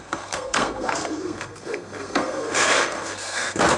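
A cardboard box being opened and a clear plastic packaging tray slid out of it: rustling, clicking and scraping of cardboard and plastic, with a longer scrape about two and a half seconds in and a sharp knock near the end as the tray comes down on the table.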